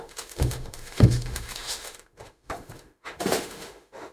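Foil trading-card packs crinkling as they are pulled from a cardboard hobby box and set down in a stack, with two dull thumps about half a second and a second in.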